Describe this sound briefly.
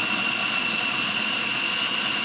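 Electric food processor running steadily, its motor and blade giving a constant high-pitched whine as it grinds a wet paste of tomatoes, chilies and aromatics.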